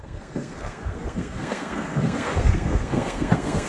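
Wind buffeting the microphone over the steady rush of moving river water, with irregular low gusts.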